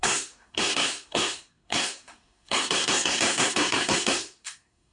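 Glock 35 gas blowback airsoft pistol firing on semi-auto, each shot a sharp crack of gas with the slide cycling. Four single shots come about half a second apart, then a rapid string of shots for nearly two seconds, then one last shot.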